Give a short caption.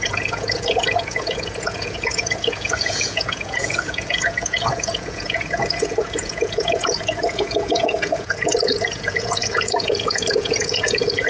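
Water trickling and dripping in an aquarium: a steady run of small drips and splashes.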